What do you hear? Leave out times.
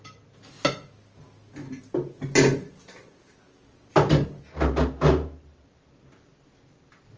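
Plates and serving utensils knocking and clinking as ugali is cut and served onto a plate.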